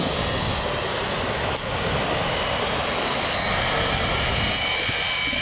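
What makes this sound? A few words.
drone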